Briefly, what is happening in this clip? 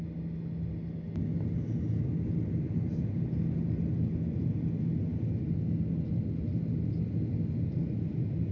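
Jet airliner heard from inside the cabin while rolling along the runway: a steady engine hum and rumble.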